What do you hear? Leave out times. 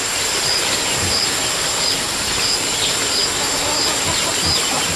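Steady high-pitched insect chorus, crickets or cicadas trilling without a break.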